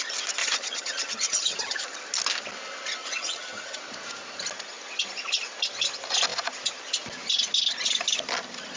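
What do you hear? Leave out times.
Steel masonry trowel working wet cement mortar on brick and concrete: many short scrapes and sharp taps, in uneven runs, with longer scraping strokes in between.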